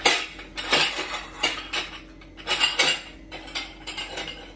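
Ceramic plates clinking and clattering against each other as a plate is taken out of a stack in a low kitchen cabinet: a series of sharp clinks and knocks.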